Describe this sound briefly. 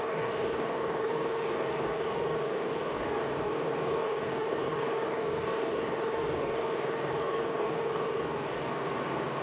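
Munitions lift truck's engine idling steadily.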